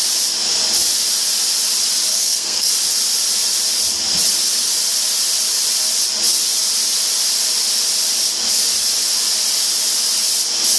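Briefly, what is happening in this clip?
Compressed-air spray gun with a suction-feed cup hissing steadily as it sprays paint.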